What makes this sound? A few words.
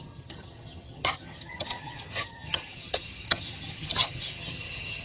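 spoon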